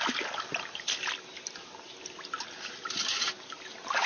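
Shallow water splashing and trickling as a plastic basket and hands move through it, with a few sharp splashes near the start and about a second in, and a louder rush of water near the end.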